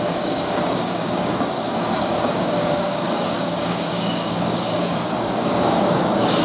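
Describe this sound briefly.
EF66 electric locomotive running light past at slow speed: steady running noise with a strong high hiss.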